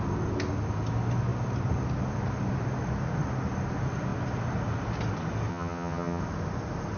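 Steady background hum and hiss of outdoor ambience, with a faint click about half a second in.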